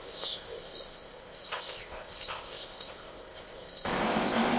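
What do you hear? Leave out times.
Songbirds chirping over a quiet background with a few faint clicks.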